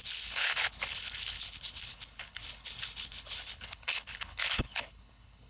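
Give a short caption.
Dry chicken rub shaken from a shaker bottle onto a whole chicken, giving irregular rustling shakes.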